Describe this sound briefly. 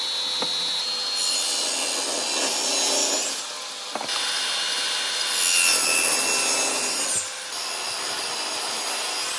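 Wood being sawn.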